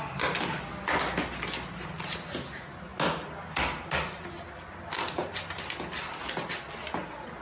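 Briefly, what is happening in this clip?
A long wooden stick stirring thick pukis batter in a large plastic bucket. It knocks against the bucket now and then: about six sharp, uneven clunks over a low churning background.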